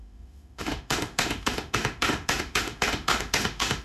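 Deck of oracle cards being shuffled by hand, starting about a second in, with the cards slapping together about four times a second.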